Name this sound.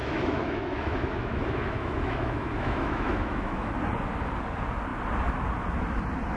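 jet engine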